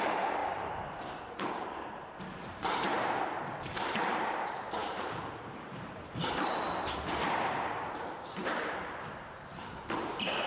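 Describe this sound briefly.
Squash rally.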